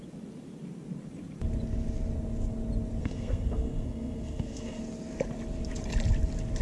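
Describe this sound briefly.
Wind rumbling on the microphone in an open boat.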